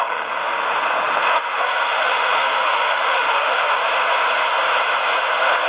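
Steady static hiss from a CB radio's speaker, with no voice on the channel.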